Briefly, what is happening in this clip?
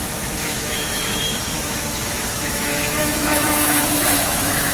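Radio-controlled model speedboat running at speed on a pond: a steady motor hum that shifts in pitch, with a hiss of spray that swells several times as the boat passes close.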